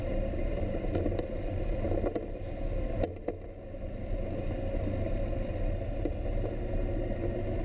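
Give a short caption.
ATV engine running as the quad rides along a rough dirt trail, with a strong low rumble throughout and a few short knocks from the bumpy ride.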